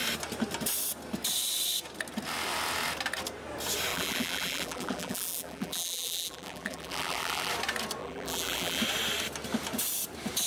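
Automatic loop hanger attacher running through its cycle: the direct-drive bartack sewing head stitches in short runs with rapid mechanical ticking, while a hiss cuts in and out irregularly, each stretch lasting about a second or less.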